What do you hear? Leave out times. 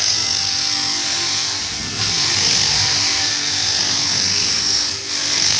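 Small bench grinder running with a steady motor hum while the metal fitting of a kukri's handle is pressed against its spinning wheel, giving a continuous high grinding hiss.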